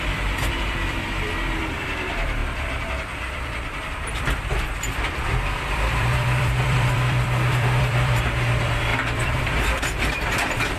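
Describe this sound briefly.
Backhoe loader's diesel engine running as the machine drives along a road, heard from the operator's seat with scattered rattles.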